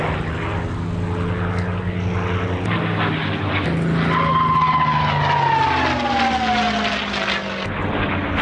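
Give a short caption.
P-51D Mustang's Packard Merlin V-12 engine running at high power in a string of airshow flybys.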